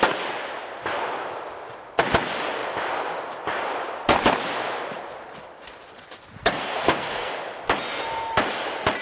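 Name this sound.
pistol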